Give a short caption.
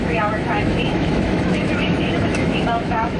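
Cabin noise of a Boeing 777 on its landing rollout: a loud, steady rumble of the GE90 engines and the wheels on the runway.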